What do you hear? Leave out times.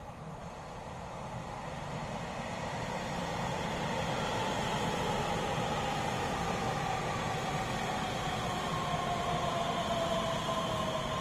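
Taiwan Railways EMU3000 electric train pulling into an underground station platform. Its rumble grows louder as it comes in, with a whine that falls in pitch as it slows.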